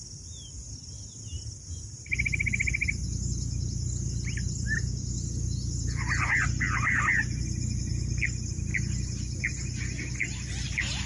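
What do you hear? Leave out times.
Jungle bush quail calling: scattered sharp chirps and rapid ticking notes.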